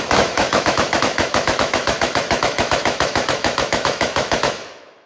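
A 5.56 rifle fired in a long rapid string, about ten shots a second for nearly five seconds, then a second rapid string starts just at the end.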